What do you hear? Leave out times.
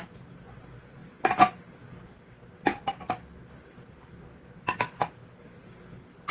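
Metal food cans being set down one at a time on a granite countertop.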